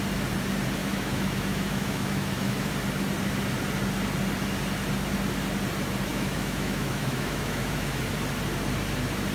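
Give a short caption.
Bottle inverting (overturn) sterilizer machine running: a steady hum from its conveyor drive motors over a constant hiss.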